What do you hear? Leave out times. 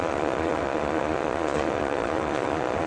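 Train standing at a grade crossing: a steady mechanical rumble with a fast low throb.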